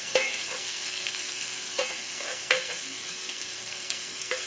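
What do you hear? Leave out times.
Food sizzling as it fries, with bunches of quick clicks and taps of a cooking utensil against the cooking surface as it is stirred or turned. A faint steady hum runs underneath.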